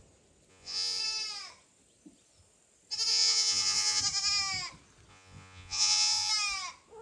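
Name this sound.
kitten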